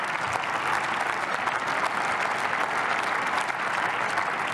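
Members of parliament applauding: many people clapping steadily.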